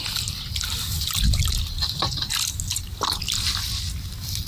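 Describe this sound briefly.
Close handling of a wire-mesh-wrapped plastic bottle fish trap: scattered crackles and clicks as the wire netting is pulled off the plastic.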